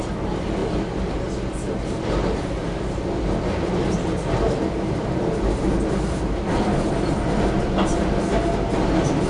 skyliner, express train, from narita airport to ueno station, train passes different space conditions
Yachiyo, Chiba Prefecture, Japan, 7 November, ~19:00